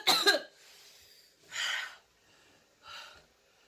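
A woman coughing twice in quick succession, then two breathy exhales, about two and three seconds in, the second fainter. She is coughing from the capsaicin burn of an extremely hot lollipop.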